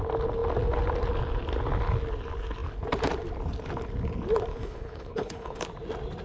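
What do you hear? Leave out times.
A small board rolling down a dirt trail: a low rumble with scattered clicks and knocks from the wheels on packed earth and debris, wind on the microphone, and a steady hum that wavers slightly in pitch.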